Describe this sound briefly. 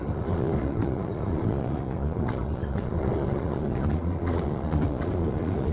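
A lorry's diesel engine running at low speed as the lorry creeps forward, heard from inside the cab as a steady low drone, with scattered light knocks.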